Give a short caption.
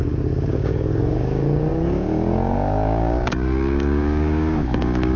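KTM naked motorcycle engine pulling away from low revs, its pitch climbing as it accelerates.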